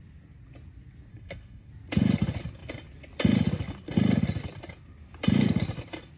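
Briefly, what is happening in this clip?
Husqvarna 395XP two-stroke chainsaw being revved in short throttle blips, about a dozen over the stretch.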